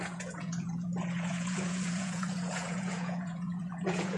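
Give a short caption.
Small sea waves washing and trickling over shoreline rocks, swelling and easing several times, over a steady low hum.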